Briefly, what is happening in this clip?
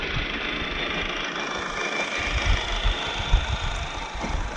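Radio-controlled scale truck's electric motor and gears whining steadily as it drives over dirt, with gusts of wind rumbling on the microphone.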